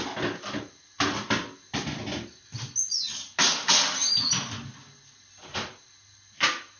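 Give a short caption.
Kitchen clatter.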